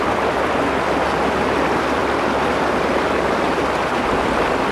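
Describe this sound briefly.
Shallow river water rushing between rocks in a small rapid, a steady, even rushing sound.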